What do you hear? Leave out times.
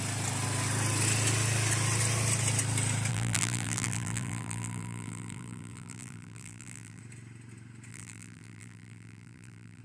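ATV engine running at a steady speed as the quad drives past.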